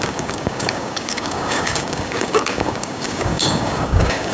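A few faint, scattered clicks and small handling noises of needle-nose pliers and rubber fuel hose being worked at an outboard's mechanical fuel pump. The sharpest click comes about three and a half seconds in.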